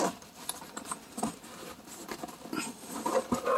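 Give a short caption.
Zipper on a fabric-covered hard-shell kalimba case being pulled open around its edge: faint, uneven scratching and rustling.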